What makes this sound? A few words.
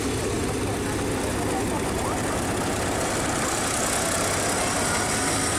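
railcar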